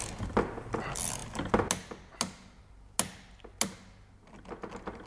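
Hand-work on a low-voltage cable link pillar: several separate sharp clicks and knocks of hard plastic and metal parts and a hand tool at irregular intervals, as perspex covers and connectors are fitted.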